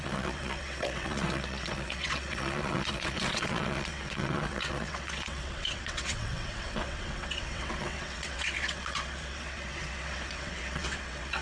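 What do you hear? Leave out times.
Cooking sounds at a gas stove: scattered clinks and taps of a ladle and chopsticks against a saucepan of boiling broth as eggs are stirred in, over a steady low hum. One sharp knock stands out late on.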